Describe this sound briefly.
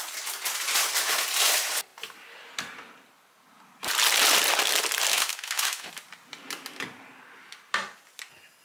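Plastic bags and food packaging rustling and crinkling in several long bursts, with scattered short rustles and light clicks in between.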